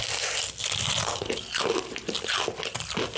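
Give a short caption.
Crispy crust of black pepper fried chicken crunching as it is bitten and chewed close to the microphone, a rapid crackle of many small cracks.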